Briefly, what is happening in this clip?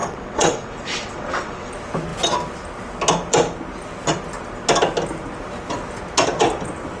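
Ratchet wrench clicking in short, uneven strokes as it turns the forcing screw of a gear puller, working a rust-seized, heated pulley off a snowblower engine's shaft. Dozens of sharp clicks and knocks.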